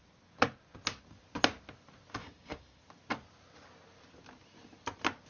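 Plastic snap clips of an HP 15-gw0502sa laptop's base clicking loose one after another as a plastic pry tool is worked along the seam between base and palm rest. There are about nine sharp clicks at uneven intervals, with a short lull after the middle.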